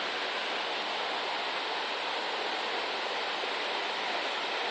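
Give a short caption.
Mountain river rushing over rocky rapids.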